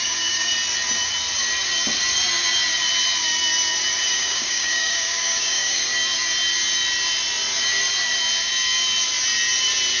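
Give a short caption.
E-flite Blade mSR micro RC helicopter starting up abruptly.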